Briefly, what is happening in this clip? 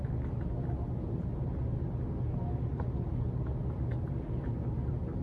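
A puppy gnawing on a marrowbone.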